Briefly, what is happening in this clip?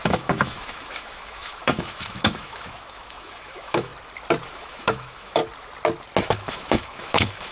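A hatchet chopping into a bamboo pole.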